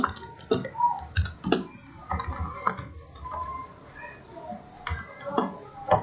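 Computer keyboard being typed on: irregular key clicks with short gaps between them.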